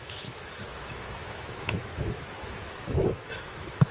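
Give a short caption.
A football punched away by a goalkeeper.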